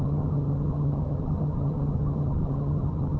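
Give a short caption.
Cab interior noise of a KAMAZ 54901 truck.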